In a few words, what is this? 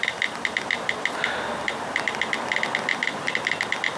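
phone keyboard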